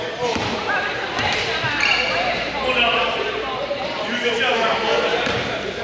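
Indistinct voices of players and spectators echoing in a gym, with a basketball bouncing now and then on the hardwood court.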